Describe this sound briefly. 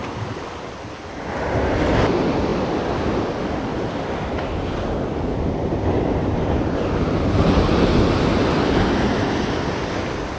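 Ocean surf breaking and washing up over sand and rocks, surging and easing several times, with wind buffeting the microphone.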